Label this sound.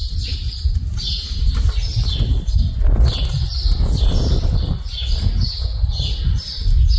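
bird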